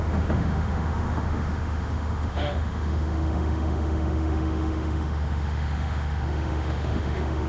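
Steady low rumble of road traffic, with faint humming tones that fade in and out.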